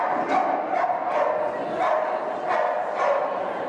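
Dog barking over and over in a quick, steady rhythm, about two barks a second, echoing in a large indoor arena.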